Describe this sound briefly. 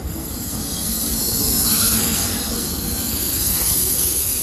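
NJ Transit Multilevel double-decker coaches rolling past along the platform.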